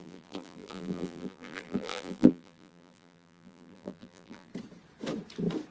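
Hard plastic parts of a baby swing seat being handled and fitted together: scattered light clicks, knocks and rubbing, with one sharper knock nearly two and a half seconds in and a short lull after it.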